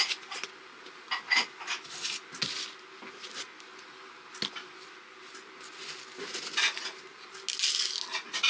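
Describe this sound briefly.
Cardboard matchbox handled on a table, its tray filled with salt.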